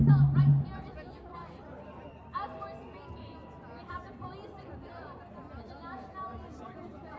Portland Pl, London, UK - March Against Racism
England, United Kingdom